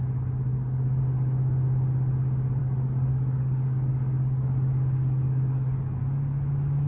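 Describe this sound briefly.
A Nissan Z sports car's engine and exhaust droning steadily while driving, a loud deep steady tone.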